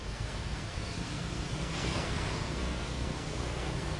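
Street traffic noise: a steady low rumble, with a brief swell of hiss about two seconds in.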